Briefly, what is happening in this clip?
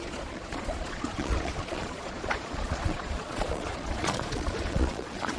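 Creek water running steadily over rocks, with wind rumbling on the microphone in a few gusts and scattered sharp clicks throughout.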